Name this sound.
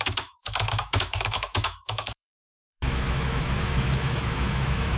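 keyboard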